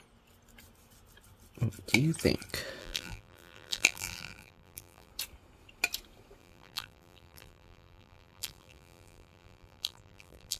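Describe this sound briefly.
A serrated steak knife sawing through a thick grilled top sirloin steak, held with a fork, with scattered clicks and scrapes of the cutlery against the plate. It is mostly quiet between the clicks.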